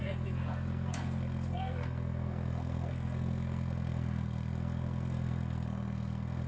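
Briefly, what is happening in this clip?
A vehicle engine idling steadily close by.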